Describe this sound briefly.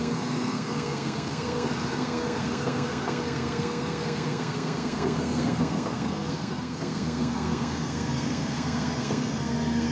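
SDLG E6210F crawler excavator's diesel engine running steadily under working load, with a continuous mechanical drone, while the machine digs and swings buckets of soil.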